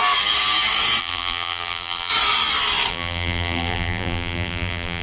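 Angle grinder grinding a steel truck chassis rail, a loud, steady high-pitched grinding noise. A little past two and a half seconds in it cuts off abruptly, leaving a quieter sound with a low hum.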